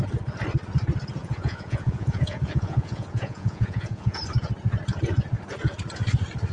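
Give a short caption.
Motorcycle running while riding slowly over a rough dirt-and-gravel track: a low, uneven rumble that rises and dips in loudness, with scattered light clicks and rattles.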